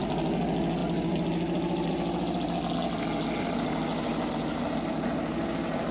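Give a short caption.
Boxer engine of a drag-racing VW split-window panel van running at a steady idle.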